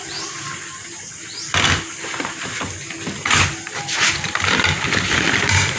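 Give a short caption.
Handling noises.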